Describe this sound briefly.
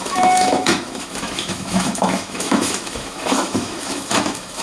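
Cardboard box flaps being pulled open and handled: irregular scraping, rustling and sharp taps of cardboard.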